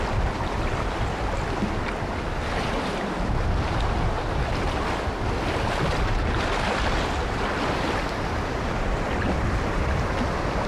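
Fast, choppy river water rushing and slapping around a canoe, with wind buffeting the microphone in a low rumble. The water swells louder for a moment about five and a half seconds in.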